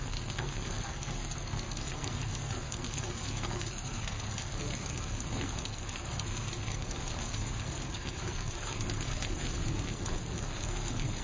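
Steady rush of heavy rain and running water, an even hiss that holds throughout.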